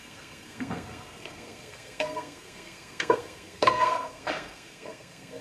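Metal spatula scraping and knocking against a non-stick pot while scooping fried onions out of the hot oil, about five sharp clanks with the loudest about three and a half seconds in, over a faint steady sizzle of the frying oil.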